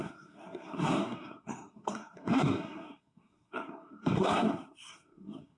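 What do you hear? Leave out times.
Zipper of a swag carry bag being pulled closed along the packed bag, with the bag fabric rustling as it is handled.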